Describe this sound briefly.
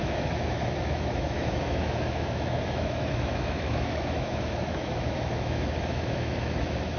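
Steady rush of air heard from inside a sailplane's cockpit, with the low steady drone of the propeller tow plane's engine pulling it through takeoff and the climb on tow.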